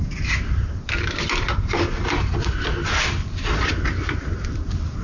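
Light clicks and rubbing from handling the oil dipstick of a Toro 452cc mower engine, as it is seated in its tube and drawn back out to read the oil level after filling.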